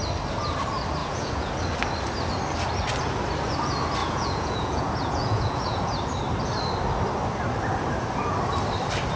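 Birds singing: runs of quick high chirps repeated over and over, with a lower warbling call every few seconds, over a steady background hiss. A few crunching footsteps on leaf litter near the end.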